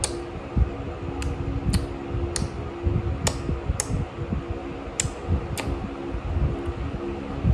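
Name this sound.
fan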